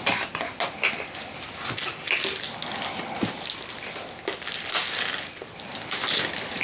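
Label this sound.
plastic wrapping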